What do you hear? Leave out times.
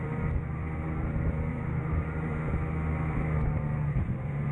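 A center-console motorboat's engine running under way, its pitch rising and falling as the boat rides the chop, with water rushing past the hull.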